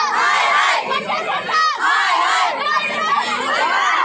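A crowd of schoolchildren shouting together in protest, many high voices overlapping.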